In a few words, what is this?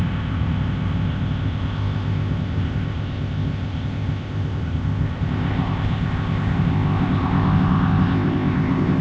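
ship engine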